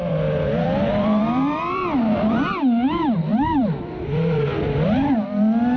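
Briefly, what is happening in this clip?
FPV freestyle quadcopter's brushless motors and propellers whining as heard from the onboard camera, the pitch swinging rapidly up and down with the throttle as it flips and dives.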